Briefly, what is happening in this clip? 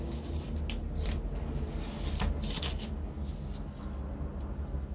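Tape being peeled off the painted metal cup of a vintage Boston pencil sharpener, crackling in short stretches with scattered clicks as the part is handled.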